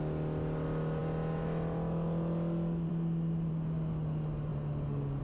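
Peugeot 106 Quicksilver's four-cylinder petrol engine running hard at steady high revs, heard from inside the cabin with road noise. The note holds steady, its upper tones fading after about three seconds and the pitch easing slightly near the end.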